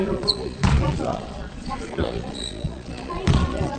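A basketball bounced on a sports hall floor: two loud bounces, about a second in and again near the end, over people talking in the hall.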